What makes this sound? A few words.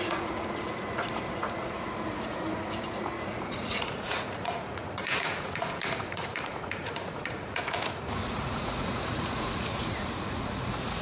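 bamboo poles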